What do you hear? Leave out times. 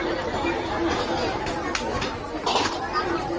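Meat cleaver chopping cow leg bone on a wooden chopping block: a run of sharp chops at uneven intervals, heard over the chatter of voices.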